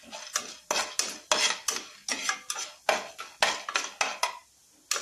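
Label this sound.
spatula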